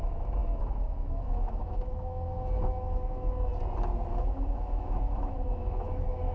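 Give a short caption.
Caterpillar 289D compact track loader heard from inside the cab: the diesel engine runs steadily under load with a hydraulic whine whose pitch rises and falls as the bucket pushes fill dirt.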